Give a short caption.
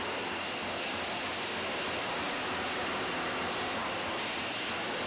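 Tyre recycling crumb-rubber machinery running: a loud, steady mechanical din from the rubber crusher mills and their electric drive motors, with a steady high whine running through it.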